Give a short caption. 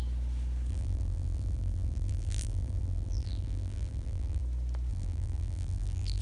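A steady low hum with a few pitched lines over it.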